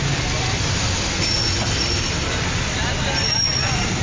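Busy street ambience: a steady low rumble of road traffic with background voices of a crowd. A thin high-pitched tone sounds twice.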